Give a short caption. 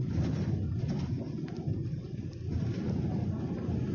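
Diesel engine of an AYCO-bodied Mercedes-Benz bus, heard from inside the passenger cabin, pulling the bus along under load.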